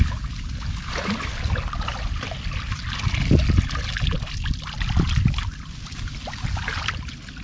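Shallow floodwater sloshing, trickling and dripping in irregular surges as a person wades through it and works a woven bamboo basket through the water.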